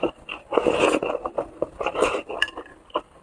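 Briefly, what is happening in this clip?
Close-miked eating: irregular chewing and mouth sounds, with chopsticks clinking against a ceramic bowl now and then.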